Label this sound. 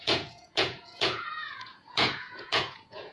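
scissors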